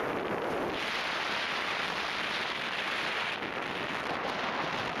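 Strong wind rushing over a sailboat and buffeting the microphone, a steady loud roar of noise that turns hissier about a second in.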